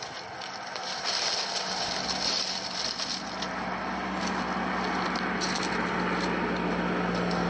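An approaching car's engine and tyre noise growing steadily louder, with dry leaves and twigs crackling as they are handled, mostly about a half to two and a half seconds in.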